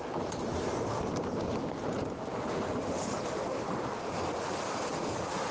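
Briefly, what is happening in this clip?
Wind buffeting the microphone and water rushing and splashing along the hull of a J70 sailboat driving hard, heeled over in strong wind.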